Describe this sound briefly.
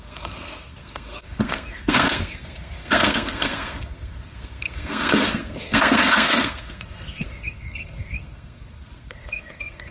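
Hand handling noise as a stick-on plastic bezel insert is pressed and worked into the Jeep's headlight surround.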